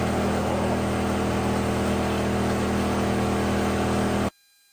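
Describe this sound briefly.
220-volt single-phase Coltri MCH6 high-pressure air compressor running loud and steady under load, filling a 100 cubic inch tank from 150 to 300 bar, with a low drone and a steady hum.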